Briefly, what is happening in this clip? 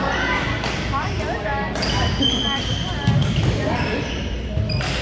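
Pickleball paddles hitting plastic balls and balls bouncing on a hardwood gym floor, many sharp pops scattered irregularly from several courts at once, echoing in a large hall over the chatter of voices.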